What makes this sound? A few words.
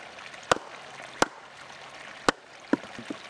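batoning knife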